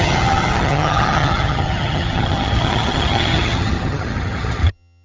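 A heavy vehicle going by with a steady low engine hum, loudest at first and fading over a few seconds, until the sound cuts off abruptly about five seconds in.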